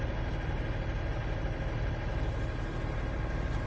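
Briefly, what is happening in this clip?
Heavy earthmoving machinery engines running steadily, a low, even engine hum, with a couple of brief clicks late on.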